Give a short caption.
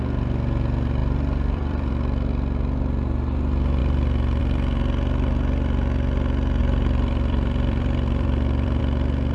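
Engine of an Ariens Grand Sierra riding tractor running steadily while the tractor pushes snow with a front plow blade.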